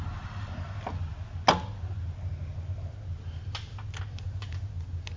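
A vertical milling machine's spindle being shifted back into gear by hand: one sharp metallic clunk about one and a half seconds in, followed by a few lighter clicks, over a steady low hum.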